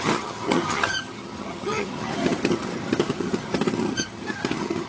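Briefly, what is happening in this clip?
Trials motorcycle engine blipped and revved in repeated short bursts while picking over rocks.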